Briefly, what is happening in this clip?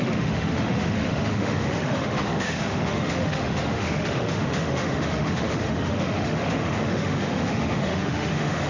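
Freight train of gondola cars rolling past close by: a steady, loud wheel-and-rail noise.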